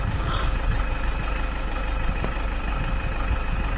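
A vehicle's engine idling steadily, with a faint click about two and a half seconds in.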